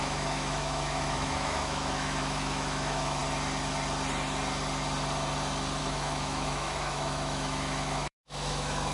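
Steady mechanical hum of a running motor, even and unchanging, with a brief dropout to silence about eight seconds in.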